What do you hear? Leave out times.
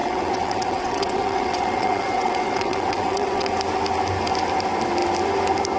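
Steady wind and road noise of a motorcycle riding in heavy rain, picked up by an action camera, with a steady engine drone underneath. Frequent small irregular ticks of raindrops striking the camera run through it.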